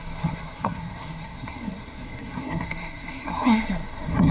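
Distant chatter of many voices from a crowd of paddlers in kayaks and canoes on the water, with small clicks and knocks. A loud thump close to the microphone comes near the end.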